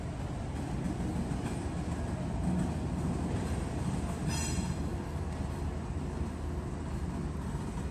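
BNSF freight train passing with its diesel locomotive, a steady low rumble of engine and wheels on the rails. A brief high-pitched squeal about halfway through.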